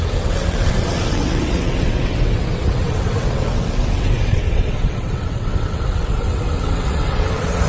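A convoy of off-road 4x4s driving past one after another on a dirt track, their engines running steadily.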